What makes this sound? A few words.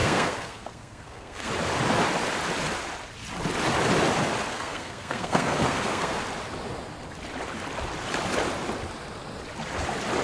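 rushing noise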